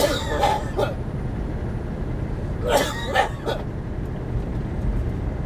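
A truck driver coughing hard in a sudden coughing fit: two bouts of about three coughs each, the first right at the start and the second about two and a half seconds in. Under them runs the steady low drone of the semi truck's cab at highway speed.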